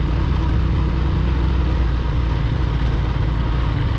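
Honda Verza 150's single-cylinder engine running steadily as the motorcycle rides slowly over a rough dirt track, heard from the rider's own bike, with a steady haze of riding noise over it.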